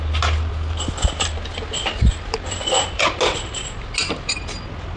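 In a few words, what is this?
hydraulic pump parts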